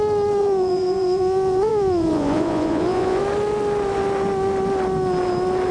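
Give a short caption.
Quadcopter's four Cobra 2213 2000kv brushless motors spinning 6-inch propellers, a steady high whine in flight.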